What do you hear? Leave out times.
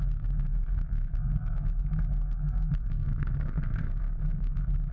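Steady low rumble of wind and road vibration on a bicycle-mounted GoPro action camera as the bike rolls along, with scattered small knocks from bumps in the surface.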